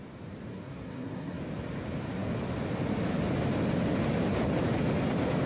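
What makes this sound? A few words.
ocean waves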